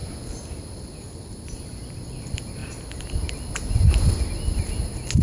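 Outdoor feeder ambience: a steady high insect drone with scattered short ticks and faint chirps. Gusts of wind rumble on the microphone about three and a half seconds in and again, louder, near the end.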